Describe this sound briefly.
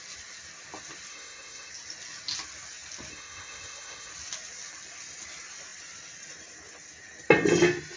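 Beaten eggs frying gently in a nonstick pan: a steady soft sizzle with light crackles.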